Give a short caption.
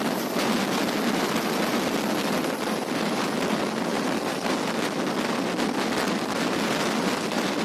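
A passenger train running at speed, heard from an open door or window: steady wheel-and-rail running noise mixed with wind buffeting the microphone.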